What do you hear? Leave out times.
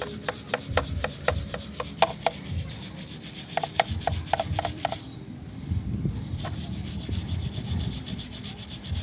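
Steel wire brush scrubbing a rusty motorcycle drive chain, with gasoline as the cleaner, to strip the rust.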